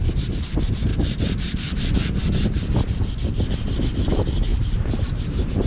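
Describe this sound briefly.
Wooden speargun stock being sanded by hand.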